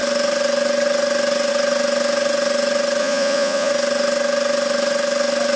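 A steady hum at one fixed pitch, with a few fainter fixed overtones above it and no change in level.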